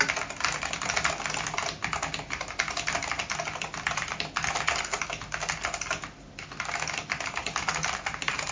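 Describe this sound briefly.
Fast continuous typing on an SGI Granite keyboard fitted with linearized orange Alps switches and thick PBT keycaps: a dense run of key clacks. A few scattered keystrokes come first, and three short pauses break the run.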